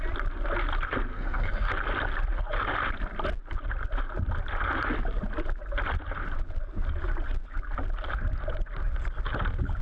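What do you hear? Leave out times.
Water rushing and splashing around a moving surfboard, with wind rumbling on the microphone.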